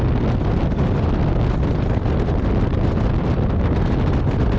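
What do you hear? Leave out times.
Steady wind rushing over the microphone at road speed, with the Yamaha Ténéré 700's parallel-twin engine running underneath at a constant cruise.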